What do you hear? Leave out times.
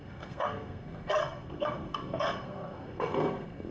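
Aluminium pressure cooker lid being twisted open and lifted off after the pressure has been let out: a string of about seven sharp metal clanks and knocks, each with a short ring.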